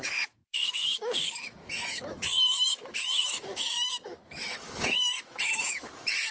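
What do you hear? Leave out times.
FoxPro 'Vermin Pest Control' predator call.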